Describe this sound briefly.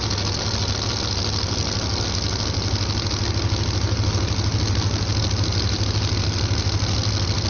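Top Door Slammer drag cars' engines running in a steady low drone, with no clear rise or fall in level.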